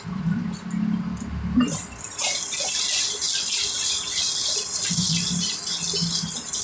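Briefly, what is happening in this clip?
Red garlic sauce sizzling and bubbling in a nonstick wok.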